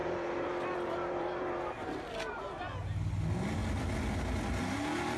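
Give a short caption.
Drag-race car engines revving hard and accelerating away down the strip, in several short runs cut together, with crowd voices underneath.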